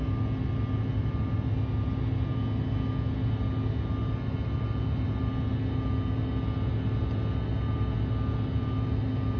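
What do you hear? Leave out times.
Steady engine drone and air noise of a jet airliner climbing, heard inside the passenger cabin.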